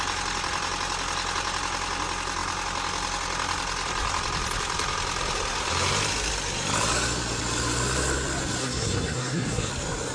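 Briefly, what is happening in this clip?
Hummer H1 engine running while the truck is submerged in a river, its exhaust blowing out through the pipe above the water. It runs steadily.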